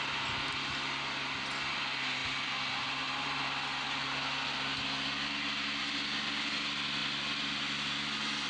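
Small tractor's engine running steadily at one pitch, under a loud, even hiss.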